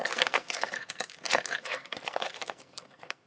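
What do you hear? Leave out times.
Toy packaging being opened by hand: a printed lid peeled and torn off a pink plastic tray, crinkling and tearing in long stretches.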